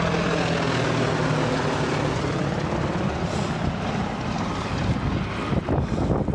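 Military attack helicopter flying low overhead, its rotor and engine noise loud at first and gradually fading as it moves away.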